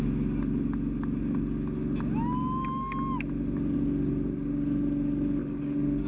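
Speedboat engine running steadily at speed, a loud constant drone. About two and a half seconds in, a brief high-pitched tone rises and holds for about a second.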